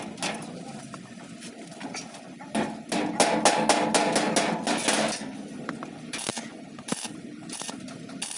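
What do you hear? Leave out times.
Arc welding on the seam of a tricycle sidecar's sheet-steel floor, with a chipping hammer knocking slag off the welds. Irregular sharp metal taps come throughout.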